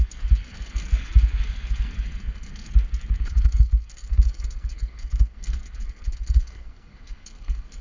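Mountain bike rolling over a bumpy, rutted dirt trail: irregular low thumps and rattling as the bike and its camera jolt over the ruts, with wind rushing past.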